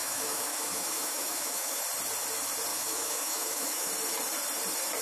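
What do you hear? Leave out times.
Steady hiss from an aluminium steamer pot on a lit gas burner.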